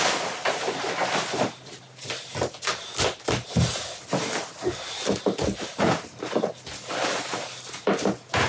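A duvet being shaken out and smoothed, its fabric rustling, followed by footsteps and soft knocks on a hardwood floor as the bed is finished. A sharper knock comes near the end.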